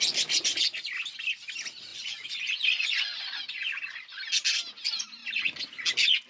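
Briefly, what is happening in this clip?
A flock of budgerigars chirping and warbling in a constant busy chatter.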